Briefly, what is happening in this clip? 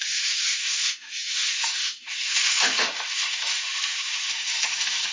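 Chicken breast and sliced vegetables sizzling in a nonstick frying pan as the pan is shaken and tossed over a gas flame, the sizzle surging and dipping with each toss.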